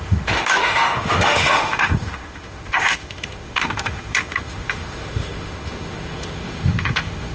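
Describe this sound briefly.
German Shepherd puppies scuffling together on a concrete path: scrapes and scattered sharp clicks.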